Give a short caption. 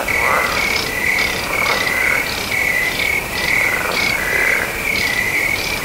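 Evening chorus of frogs and crickets.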